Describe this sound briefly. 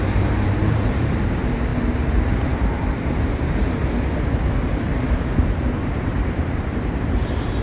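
Steady outdoor background noise: a low, even rumble with no distinct events.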